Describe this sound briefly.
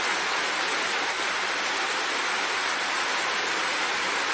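Steady, heavy rainfall: an even hiss with no single drops or other events standing out.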